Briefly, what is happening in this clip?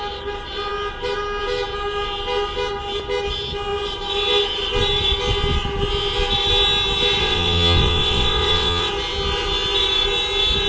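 Many car horns honking at once in a protest honk-in: several held horn tones overlap continuously.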